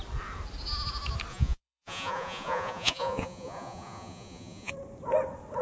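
Sheep bleating, with kelpie puppies yapping as they work the sheep. The sound drops out for a moment about two seconds in.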